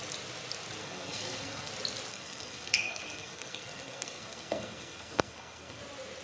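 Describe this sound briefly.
Onion-and-besan pakoras deep-frying in hot oil in a kadai: a steady sizzle dotted with small pops and crackles.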